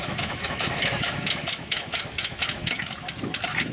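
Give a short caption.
Antique stationary engines running, a rapid, even train of firing beats and mechanical clatter.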